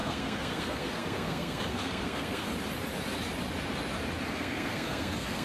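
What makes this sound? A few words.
freight train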